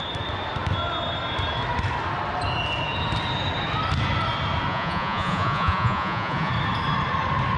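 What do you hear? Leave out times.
Gym sounds during a volleyball match: sharp knocks of balls bouncing and being struck on a hard court, with short high squeaks, over a steady murmur of voices in the hall.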